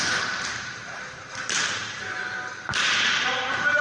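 A beach volleyball struck three times by players' forearms and hands, sharp slaps a little over a second apart, the last the loudest. Each hit rings on in the echo of a large indoor sports hall.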